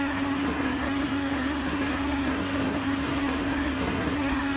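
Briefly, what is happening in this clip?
Tracked asphalt paver (Sumitomo finisher) running at work, its augers spreading hot-mix asphalt: a loud, steady machine drone with one strong held hum.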